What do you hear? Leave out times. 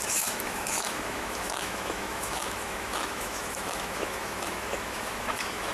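Close-up chewing and crunching of crisp raw vegetables.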